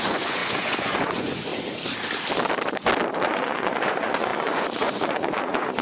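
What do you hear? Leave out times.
Wind buffeting the microphone, with waves breaking on the shore underneath.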